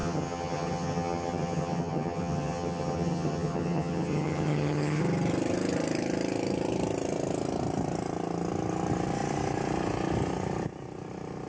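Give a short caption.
Jet engines of an Airbus A320-214 rolling along the runway after landing.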